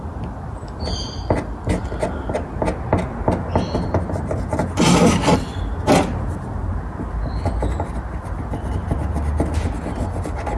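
Light rubbing and scraping with scattered small clicks as gloved hands and a syringe tip work gel coat into pinholes on a fibreglass panel. A louder scrape comes about four and a half seconds in, followed by a sharp click.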